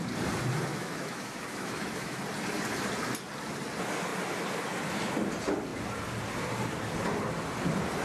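Water gushing and splashing as the steam beam engine's pump lifts it from the well into a cast-iron cistern and troughs, a loud steady rush.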